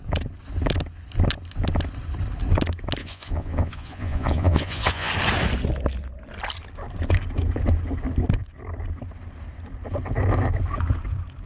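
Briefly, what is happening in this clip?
81-litre windsurf wave board planing fast over chop: rushing water with irregular slaps of the hull on the waves, over a steady low rumble of wind buffeting the microphone.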